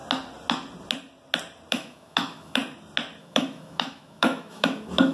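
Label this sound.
hammer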